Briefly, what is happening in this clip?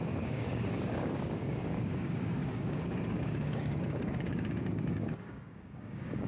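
Road traffic, cars and motorcycles running past in a steady low rumble.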